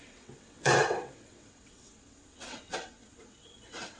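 Handling sounds from a plastic seed-sowing container of potting soil: one short sharp knock about a second in, then two faint clicks near the three-second mark.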